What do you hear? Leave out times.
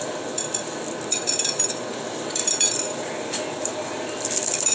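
Candy sprinkles rattling in a jar as they are shaken out, in a few short bursts of light clicking and rattling.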